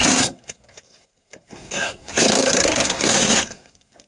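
Milwaukee cordless impact wrench hammering as it runs down the nuts holding a new lower ball joint to the control arm. A burst stops about half a second in, and a second run of just over a second starts about two and a half seconds in.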